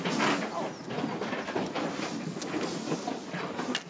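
Pigs packed in a metal livestock trailer, grunting and jostling, with the trailer's panels and floor rattling. There is a louder burst about half a second in and a sharp click near the end.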